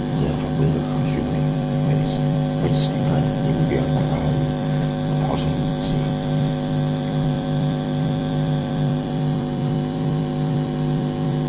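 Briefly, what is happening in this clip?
Steady electrical mains hum, a low buzzing drone made of evenly spaced tones.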